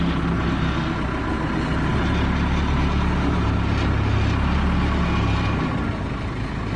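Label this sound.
backhoe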